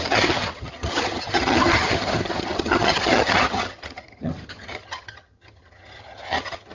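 Inflated latex 260 modelling balloons rubbing against each other and against hands as they are twisted and pressed into shape, a dense crinkling rub. It stops about four seconds in, with only fainter handling after.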